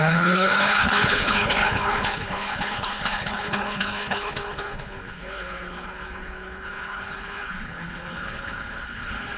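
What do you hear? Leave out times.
Volvo car engine revved hard.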